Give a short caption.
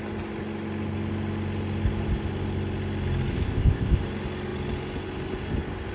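Mini excavator's diesel engine running steadily.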